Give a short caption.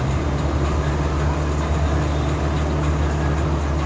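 Car engine and road noise heard from inside the cabin while driving.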